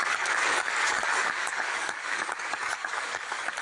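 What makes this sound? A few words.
applause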